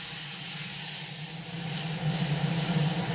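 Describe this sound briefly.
Boiled sour greens and their cooking liquid poured into hot oil in a metal wok, hissing and sizzling with a burst of steam.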